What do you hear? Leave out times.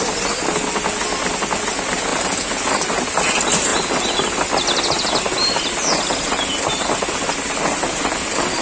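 Light rain pattering and dripping on leaves, steady throughout, with a constant high-pitched hiss above it and a few faint bird chirps.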